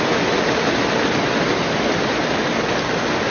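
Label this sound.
rain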